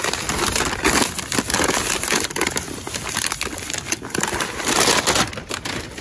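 White wrapping paper crinkling and rustling in irregular bursts as it is pulled open by hand to unwrap a potted cactus, loudest about five seconds in.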